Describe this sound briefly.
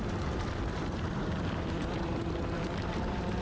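Onboard sound of a Rotax 125cc two-stroke TaG kart engine at racing speed.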